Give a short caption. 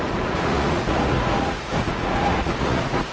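Loud steady buzz and hiss from an analog FPV video link.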